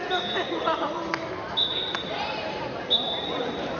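Voices echoing in a large gym hall, with three short high-pitched squeaks about a second and a half apart and two sharp knocks in the middle.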